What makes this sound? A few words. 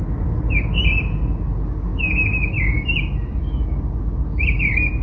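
bird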